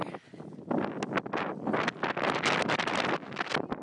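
Strong wind buffeting an iPhone's microphone: loud noise that surges and drops in uneven gusts.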